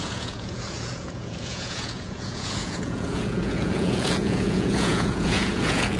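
Blower fan of an inflated Gemmy airblown inflatable running steadily: a low hum under an even rush of air, with a few brief rustles in the second half.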